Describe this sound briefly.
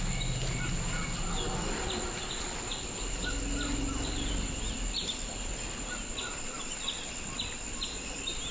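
Natural ambience of a tropical forest clearing: steady insect chirring with many short clicking calls and scattered bird calls.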